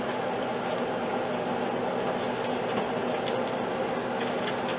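Steady kitchen hiss with a few light clinks and scrapes of a serving utensil against a skillet as chicken in Alfredo sauce is worked loose and scooped.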